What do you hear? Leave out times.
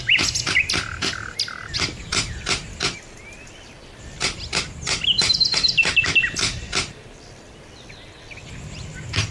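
Birds chirping throughout, over a series of light clicks and taps as small wooden posts are handled and set in place.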